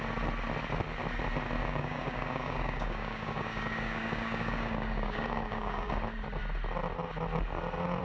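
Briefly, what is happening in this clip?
Citroën C2 R2 Max rally car's four-cylinder engine heard from inside the cockpit, driven hard. It revs up and drops back with each gear change, over and over.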